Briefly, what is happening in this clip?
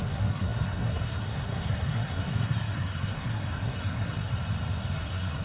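Claas Lexion 770 TT combine harvester running under load while threshing rapeseed: a steady machine drone with a strong low hum.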